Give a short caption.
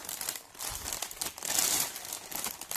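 Crinkling of the thin plastic wrapper of an instant-noodle multipack as it is handled and turned over.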